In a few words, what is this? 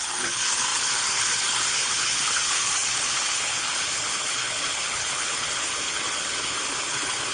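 water tap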